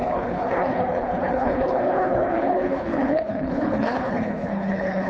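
Race car engines running steadily in the pit lane, with a sharp knock about three seconds in and a sweep in pitch like a car going by just after it.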